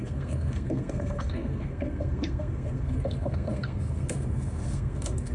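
Paintbrush dabbing and tapping paint onto paper and a paper-plate palette: soft, irregular little ticks over a steady low hum.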